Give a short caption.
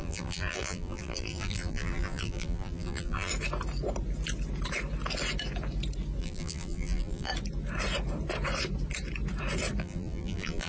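Close-miked chewing of spicy braised fish: irregular wet mouth clicks and smacks as the food is bitten and chewed, over a steady low hum.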